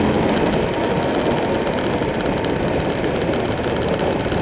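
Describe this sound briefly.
Motorcycle riding at speed: steady wind rush and road noise.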